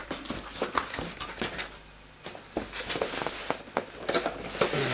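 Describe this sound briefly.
Rummaging in a cardboard box: packaging rustling and crinkling, with irregular clicks and knocks as grey plastic tablet-stand pieces are handled and lifted out.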